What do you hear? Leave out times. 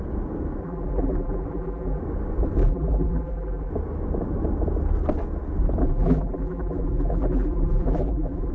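Car driving: a steady low engine and road rumble.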